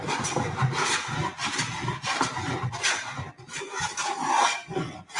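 Wooden-bodied long-sole jointer plane taking several strokes along the face of a board, the iron shaving wood with a rasping hiss at each pass. This is the jointing stage of flattening the board after scrub-plane work.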